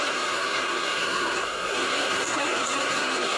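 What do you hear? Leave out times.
Milling machine spindle running with a steady whine while an end mill cuts a slot in a steel blank, fed back and forth along the slot.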